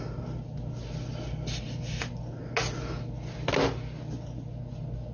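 Two sharp plastic clicks about a second apart, the second louder, with faint rustles of handling before them: a plastic lotion tube's cap being opened and handled.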